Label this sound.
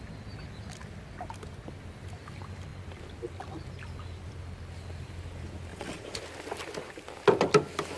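fish splash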